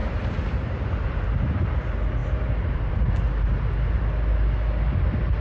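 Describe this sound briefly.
Boeing 737-800's CFM56-7B jet engines at low taxi thrust as the airliner rolls along the taxiway: a steady deep rumble under a broad hiss, with no change in power.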